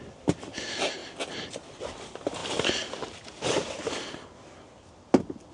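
Rustling and scuffing of waders being pulled off, with shuffling steps on paving stones and a few small knocks; a single sharp click comes about four and a half seconds in.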